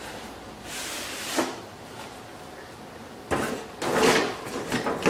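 Large cardboard shoe box being opened: the lid sliding off with a knock about one and a half seconds in. Near the end comes a louder stretch of rustling and handling of the box and the fabric dust bags inside it.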